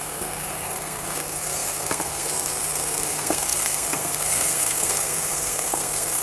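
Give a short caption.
Shrimp and garlic sizzling in hot oil in a frying pan, stirred with a wooden spatula, with a few light taps.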